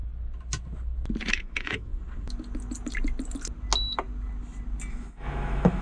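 Light clinks and clatter of small hard objects, one ringing briefly, over a steady low rumble.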